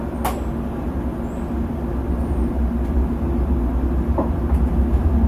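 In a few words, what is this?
rumble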